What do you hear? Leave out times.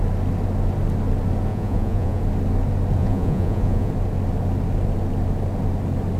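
Steady car cabin noise while driving at an even speed: a constant low engine and tyre rumble heard from inside the car.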